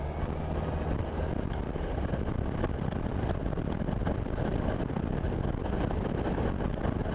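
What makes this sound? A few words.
scooter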